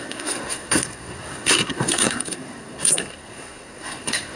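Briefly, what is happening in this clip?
Small metal engine parts, such as bolts and valve pieces, clinking and rattling in a plastic parts tray as they are handled.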